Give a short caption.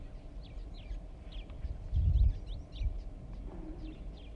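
Birds chirping, many short calls scattered throughout, over a low outdoor rumble.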